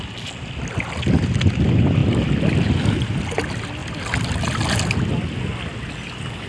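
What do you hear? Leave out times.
Muddy floodwater sloshing and swishing around legs as people wade through it, with wind buffeting the microphone. The sloshing swells louder in stretches, with a few light knocks.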